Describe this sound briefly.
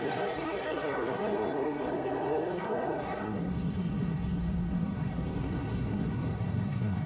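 A CSX diesel freight locomotive sounds its multi-chime air horn in four long blasts as it approaches a grade crossing.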